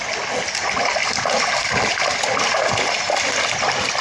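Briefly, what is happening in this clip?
Shallow river running steadily, with frequent small splashes as two bullmastiffs wade and nose about in the water.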